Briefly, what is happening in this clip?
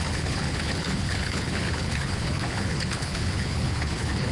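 Heavy rain falling on a fishing boat's deck, pattering steadily over the low hum of the vessel's engine and deck machinery, with a steady high whine.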